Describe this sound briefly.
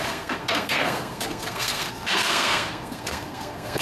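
Irregular knocks and clatters of handling work, about seven in all.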